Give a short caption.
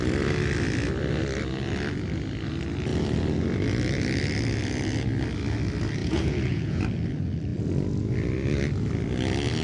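Several small pit bike engines running and revving together on a dirt track, their pitch rising and falling as riders pass.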